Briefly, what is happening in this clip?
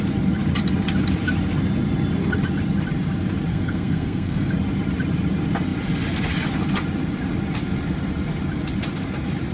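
Boeing 767-400ER cabin noise heard from a window seat during the landing rollout: the rumble of the General Electric CF6 turbofans and the rolling on the runway fades steadily as the airliner slows and turns off toward the taxiway. There are a few faint clicks and rattles from the cabin.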